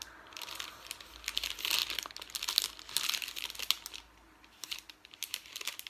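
Plastic snack-packet wrapper crinkling and rustling as it is turned over in the hands, in irregular crackles that thin out near the end.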